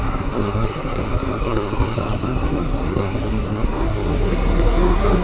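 Sport motorcycle cruising steadily at moderate speed, its engine running with a constant drone under a steady rush of wind on the microphone.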